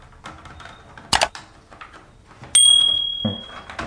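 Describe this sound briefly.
Small clicks and taps of a laptop motherboard being handled and seated back into its plastic chassis.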